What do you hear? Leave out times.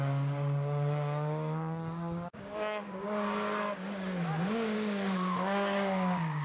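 Rally car engines running hard at high revs, the pitch dipping and climbing again as the drivers lift off and change gear through the bends.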